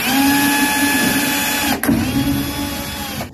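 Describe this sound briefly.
Cordless power driver backing out small retaining screws.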